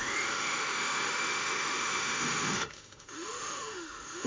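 Cordless drill motor spinning up with a quickly rising whine, running steadily for about three seconds and then stopping. A quieter, shorter stretch of sound follows.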